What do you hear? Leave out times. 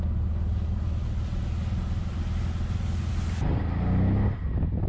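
Tuk tuk (three-wheeled auto rickshaw) engine running with a steady low hum while driving, with road and wind noise heard from the passenger seat.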